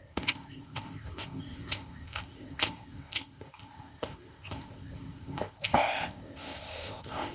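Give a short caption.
A man chewing and smacking his lips while eating, with frequent sharp wet mouth clicks at irregular intervals and a few short mouth noises. A faint steady low hum runs underneath.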